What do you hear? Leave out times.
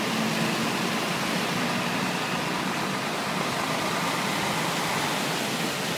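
Lorries and a van driving one after another through floodwater across a road, engines running and tyres throwing up spray, over the rush of water flowing across the road.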